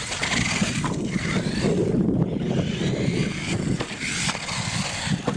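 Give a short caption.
Radio-controlled monster trucks racing over dirt, with motors and tyres running and several short knocks as they hit ramps and obstacles.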